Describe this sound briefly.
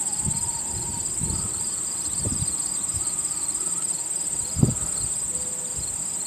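Summer insect chorus: a steady, continuous high-pitched buzzing trill.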